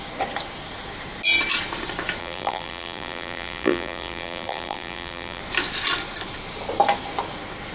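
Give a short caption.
Metal tongs clinking and tapping against glass beakers as chunks are picked out of one beaker and dropped into another.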